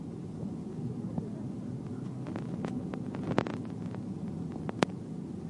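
Steady low rumble inside the cabin of a Boeing 747-400 rolling out on the runway after touchdown, with scattered clicks and knocks from about halfway through. The sharpest click comes about five seconds in.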